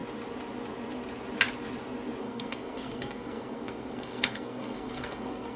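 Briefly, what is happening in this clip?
Scattered sharp plastic clicks and snaps as a screwdriver prises open the clips of a car instrument cluster's plastic casing, over a steady low hum.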